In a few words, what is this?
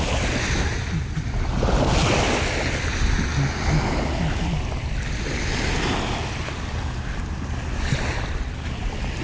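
waves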